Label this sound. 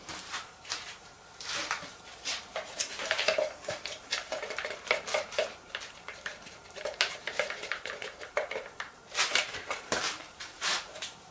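handling objects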